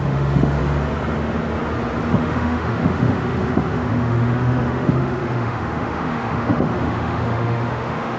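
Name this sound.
fireworks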